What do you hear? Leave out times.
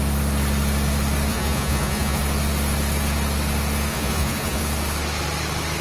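Large sawmill log bandsaw running as it cuts through a trembesi (rain tree) log: a loud, steady machine drone with a deep hum.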